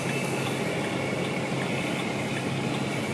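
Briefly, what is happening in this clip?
Heavy diesel truck engines idling: a steady low hum over road and outdoor noise, broken by three brief silent gaps where the footage cuts.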